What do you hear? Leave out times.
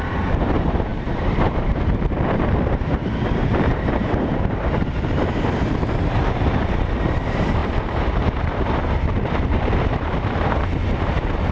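Heavy wind buffeting the microphone over the running engine of a Suzuki Bandit motorcycle riding along at speed.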